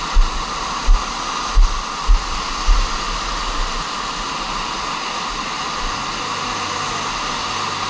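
Surf washing up on a sandy beach, heard as a steady rushing noise. In the first three seconds there are several low thumps of wind buffeting the microphone, which then stop.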